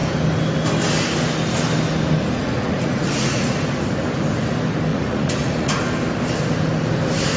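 Sausage production-line machinery running: conveyors and cutting machines make a steady mechanical din, with a low hum that drops out about two seconds in and several short bursts of air hissing.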